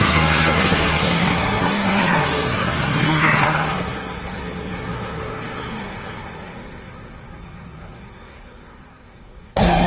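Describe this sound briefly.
Avro Lancaster bomber's four Rolls-Royce Merlin V12 piston engines passing low overhead.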